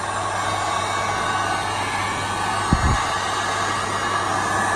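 Electric heat gun running steadily, its fan blowing hot air with a low hum, used to heat a glued plastic cover so the adhesive lets go. A light tap about three seconds in.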